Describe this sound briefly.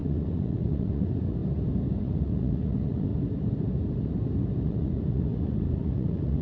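Steady low rumble inside the passenger cabin of an Embraer 175 jet in flight: the noise of its turbofan engines and the air rushing past the fuselage, unchanging throughout.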